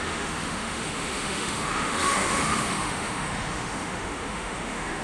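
Steady road traffic noise, an even hiss of passing cars, swelling briefly a little after two seconds in.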